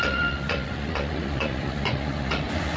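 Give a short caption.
Heavy diesel machinery running steadily: excavator engines idling and working.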